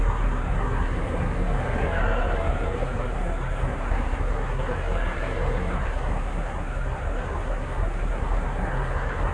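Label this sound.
engine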